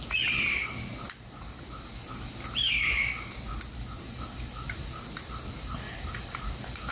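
Small clicks and scrapes of a screwdriver working apart a plastic power mirror switch, with a cluster of quick clicks near the end. Two short high squeaks fall in pitch, about two and a half seconds apart, and are the loudest sounds.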